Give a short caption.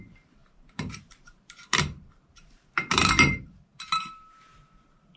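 Steel transmission parts clicking and clinking as a snap ring is picked out of a planetary output drum and the internal ring gear is lifted free.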